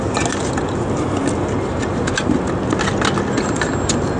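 Scattered light clicks and knocks of a door being unlocked and opened, the sharpest at the very start and about half a second in.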